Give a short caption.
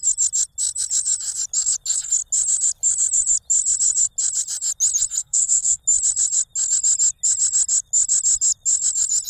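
Nestlings, a cuckoo chick among them, begging in the nest.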